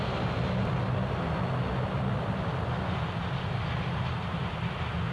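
Boeing 757-200 jet engines running steadily as the airliner rolls along the runway: a continuous low rumble with a broad roar above it, easing slightly over the few seconds.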